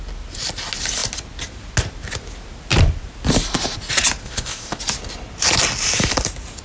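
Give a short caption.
Trading card packaging being torn open and handled.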